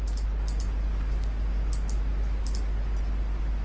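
Computer mouse clicking: several short, sharp clicks, mostly in quick pairs, over a steady low hum and faint hiss.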